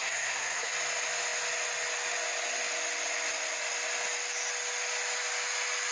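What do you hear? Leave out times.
Electric drill clamped in a drill stand and driving a homemade sanding drum, its motor running steadily with a constant whine and hiss.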